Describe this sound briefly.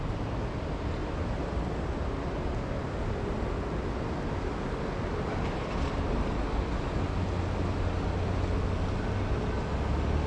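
Steady city street traffic on wet roads, a constant hiss of tyres and engines.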